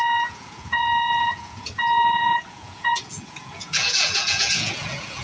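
Railway level-crossing warning buzzer beeping about once a second while the boom barriers lift, stopping about three seconds in, over the low running of motorcycle engines. A broad hiss starts about four seconds in as the motorcycles move off across the tracks.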